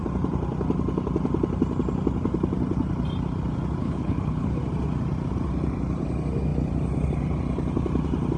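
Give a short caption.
A bulldozer's diesel engine running steadily, with motorcycles passing by.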